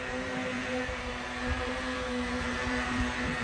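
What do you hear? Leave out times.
Snowmobile engine running at steady high revs through deep powder, its pitch holding nearly even while it grows gradually louder as the sled comes closer.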